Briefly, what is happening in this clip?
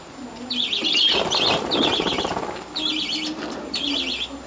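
A flock of budgerigars chattering.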